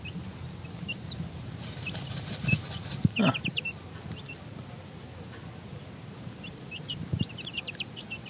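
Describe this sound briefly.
Chicks about two weeks old peeping faintly: several quick runs of short, high cheeps, with soft rustles of loose dirt as one of them dust-bathes.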